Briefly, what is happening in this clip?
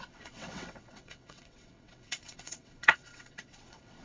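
Trading cards being handled and shuffled by hand: light rustles and clicks of card stock.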